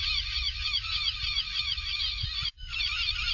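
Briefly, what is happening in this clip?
A dense flock of gulls calling continuously, many overlapping cries at once, over a low steady rumble.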